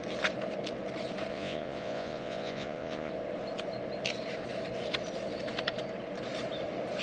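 Small handling noises: scattered light clicks and scrapes of plastic parts and paper being handled, over a steady low hum.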